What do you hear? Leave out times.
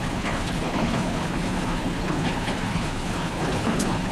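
Tractor engine running steadily, with scattered knocks and clatter.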